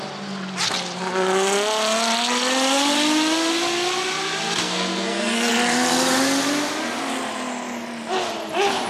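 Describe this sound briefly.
Ferrari FXX K EVO V12 race engines accelerating hard out of a corner one after another.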